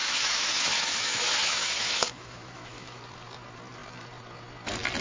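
Cooking food sizzling: a loud, steady hiss that cuts off abruptly about two seconds in. After a quieter stretch with a low steady hum, it returns as crackling and sizzling near the end.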